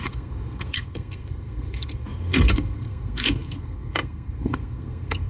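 Socket and extension working the battery hold-down bolt: scattered light metallic clicks and creaks, with two louder knocks in the middle.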